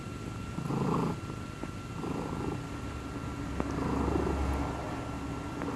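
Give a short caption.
Domestic tabby cat purring softly.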